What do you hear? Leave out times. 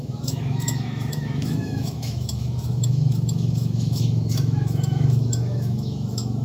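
Plastic comb drawn through long wet hair, making a run of quick, irregular clicks and scratches.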